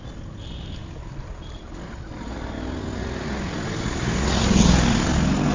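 A motor vehicle driving past: its engine and road noise grow louder to a peak about four and a half seconds in, then begin to fade.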